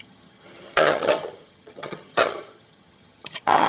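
A few light metallic knocks and rattles from a thin sheet-aluminium belt guard being handled, about a second in and again around two and a half seconds. Near the end a Rhodes 7-inch metal shaper starts sounding, running steadily with its mechanism clattering.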